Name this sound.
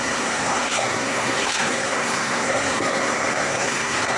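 water tap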